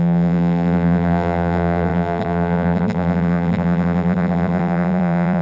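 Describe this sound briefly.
Kawasaki Ninja 650's parallel-twin engine at track speed, its pitch falling off and climbing again several times as the rider rolls off and back onto the throttle through corners, with constant wind rush on the tail-mounted camera.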